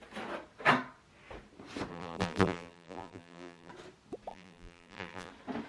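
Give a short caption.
iMac's white cardboard box and packaging inserts being handled: a run of knocks, scrapes and sliding rustles as the box is tipped and the pieces lifted out.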